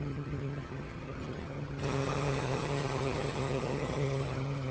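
Porsche 944's four-cylinder engine running at a steady speed with a steady hum. The sound steps up louder about one and a half seconds in.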